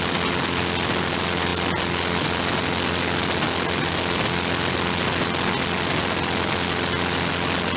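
Engine of a small wing-in-ground-effect craft running at a steady pitch while under way, under a loud steady hiss of wind rushing past the open cockpit.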